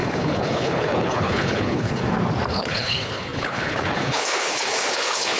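Skateboard wheels rolling on a smooth concrete skatepark floor: a steady rumble with scattered sharp clicks and knocks from the board. Near the end the rumble drops out for about a second and a half, leaving only a thin hiss.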